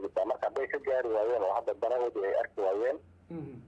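Only speech: a man talking, with a short lull about three seconds in.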